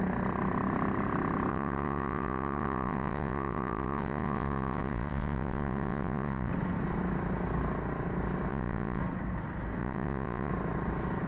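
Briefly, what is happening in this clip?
Coleman minibike's small single-cylinder four-stroke engine running hard under the rider, its pitch rising and falling with the throttle.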